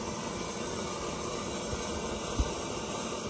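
Gas canister camp stove: a sharp click right at the start, then the burner running with a steady rushing hiss. A single knock about two and a half seconds in, as the pan goes onto the stove.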